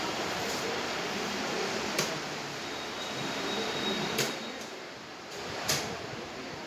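Steady room noise in a busy chess tournament hall, with a few sharp clicks scattered through it from play at the boards as pieces are set down and clocks pressed.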